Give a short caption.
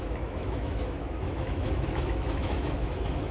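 An R160B subway train running along the track: a steady rumble of wheels on rail, with short clicks over rail joints, getting a little louder as it goes.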